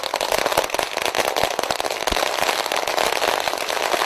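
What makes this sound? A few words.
firecracker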